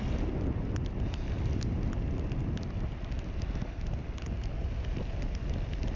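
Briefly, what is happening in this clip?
Wind rumbling on the microphone over a steady hiss of rain, with many scattered sharp ticks throughout.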